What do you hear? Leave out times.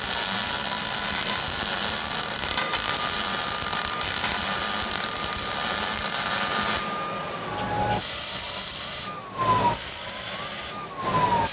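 A wire-feed (MIG) welder's arc crackling and hissing as beads are laid on a steel-tube frame. One long continuous bead comes first.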